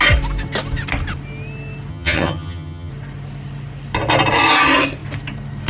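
Metal slotted spatula clicking and scraping against a cast iron skillet as it slides under the burritos to turn them. There are a few sharp clicks at the start, a short scrape about two seconds in, and a longer scrape around three and a half to four and a half seconds in.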